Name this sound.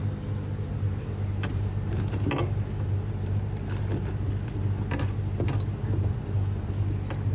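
refrigerator drawer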